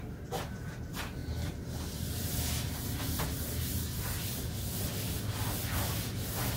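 Chalkboard eraser wiping across a chalkboard, a faint steady rubbing that starts about one and a half seconds in, after a few light knocks.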